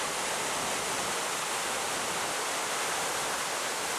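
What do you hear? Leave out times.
Steady rush of breaking ocean surf.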